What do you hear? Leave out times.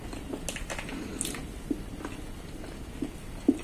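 A person chewing soft food close to the microphone, with faint wet mouth clicks and smacks.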